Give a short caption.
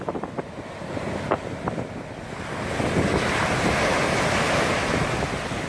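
Heavy surf breaking and washing up a sandy beach in a continuous rush, with wind buffeting the microphone.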